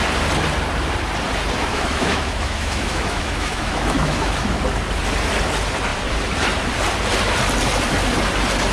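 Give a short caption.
Wind buffeting the microphone with a steady low rumble, over waves washing on the shore.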